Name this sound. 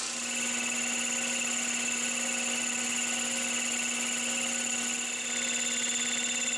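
power tools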